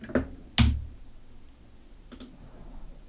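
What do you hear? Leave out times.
About six scattered clicks from a computer mouse and keyboard being used to edit on screen.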